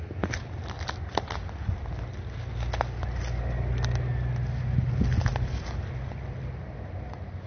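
Freight train of tank cars rolling past: a steady low rumble that swells about halfway through and then eases, with scattered sharp clicks and clanks.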